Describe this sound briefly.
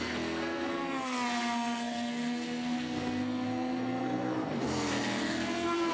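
Several historic open-cockpit sports-racing cars running at speed. Their engines climb in pitch and drop sharply again and again as they change gear and pass by.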